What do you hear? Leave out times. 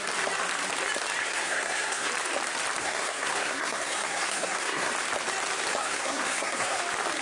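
A large audience applauding continuously in a hall, a long, steady ovation with voices mixed into the clapping.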